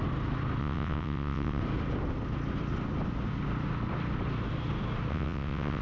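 Motorcycle riding along: a steady engine drone mixed with wind rush buffeting the microphone.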